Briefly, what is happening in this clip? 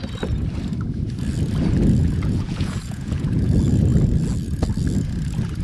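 Wind buffeting the action-camera microphone, an uneven low rumble that swells and eases in gusts, over open water around a kayak, with a few faint knocks.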